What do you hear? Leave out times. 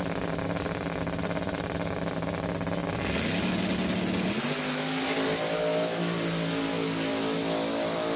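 Two drag-racing trucks' race engines held at high revs on the starting line.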